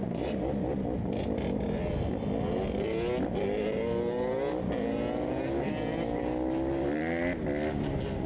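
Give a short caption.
Dirt bike engine revving hard under acceleration, its pitch climbing and dropping again and again as it works through the gears.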